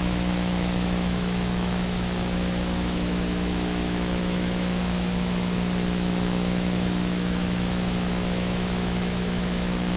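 Steady hiss with a low electrical hum and nothing else: the background noise of the recording itself, with no program sound.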